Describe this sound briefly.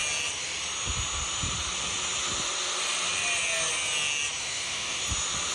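Angle grinder with a cut-off disc slicing through the metal casing of an electric fuel pump.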